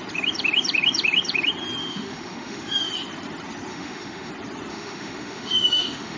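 Water flowing steadily over rocks, with a bird calling above it: a quick run of about six chirps about half a second in, then three short whistled notes spaced a few seconds apart, the last near the end.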